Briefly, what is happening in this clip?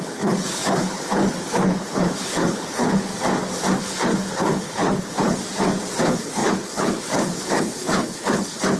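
Steam locomotive starting a train.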